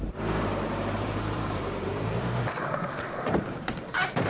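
Car engine running steadily as the car pulls away, cutting off suddenly after about two and a half seconds. Then come several sharp clacks of skateboards on concrete, the loudest near the end.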